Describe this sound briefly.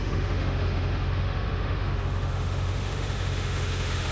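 Truck engine idling, a steady low drone.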